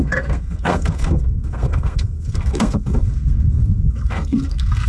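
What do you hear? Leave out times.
Seawater splashing and trickling as a line of shell octopus traps is hauled up out of the sea, with several short knocks and splashes over a steady low rumble.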